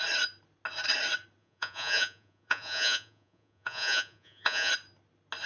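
Axe blade drawn in repeated strokes along a wet whetstone held in the hand, steel scraping on stone: seven strokes, about one a second, with short pauses between.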